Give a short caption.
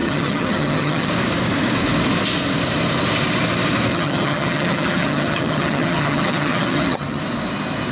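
Peterbilt 389 semi truck's diesel engine running as it pulls a loaded flatbed trailer past, with tyre and road noise.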